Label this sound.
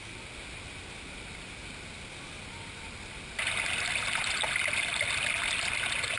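creek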